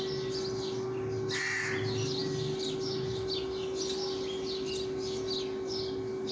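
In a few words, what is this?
crow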